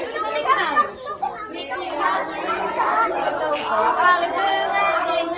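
A crowd of children's voices chattering over one another, with steadier, drawn-out voices from about halfway.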